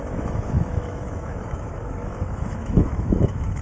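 Roller-skate wheels rolling over pavement: a steady low rumble, with a few short knocks about three seconds in.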